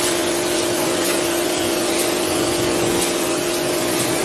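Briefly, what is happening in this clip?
Gravity-feed air spray gun hissing steadily as it sprays wood stain, over the steady hum of a small electric air compressor running.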